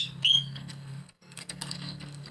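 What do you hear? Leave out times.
Javan myna (jalak kebo) calling.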